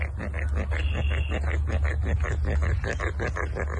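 Worm grunting: a stick rubbed back and forth across the filed notches of another stick driven into the soil, making a quick, even rasping of about six or seven strokes a second. The vibration sent into the ground mimics falling rain and draws earthworms to the surface.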